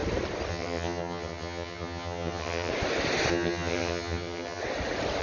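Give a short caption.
Sea surf.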